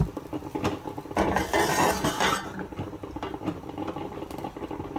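Metal spatula scraping and clinking against a frying pan as it is worked under a pancake to flip it. The scraping is loudest from about one and a half to two and a half seconds in.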